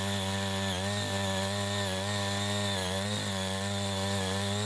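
Small engine of a CY80 walk-behind power tiller running steadily under load while it cuts a ridge furrow in loosened soil, its pitch dipping slightly a couple of times as the tines bite.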